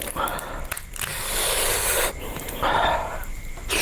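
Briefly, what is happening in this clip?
A person eating close to the microphone: biting, crunching and chewing, with many small clicks and wet smacks. A few short, louder sounds stand out.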